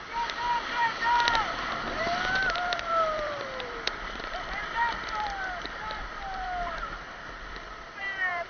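Whitewater rushing and splashing around an inflatable raft as it runs a rapid, with paddle strokes in the water. Over it, rafters whoop and call out in drawn-out sliding yells, several of them together near the end.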